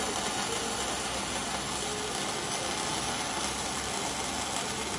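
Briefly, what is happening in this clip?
MIG welding arc on steel, a steady crackling hiss.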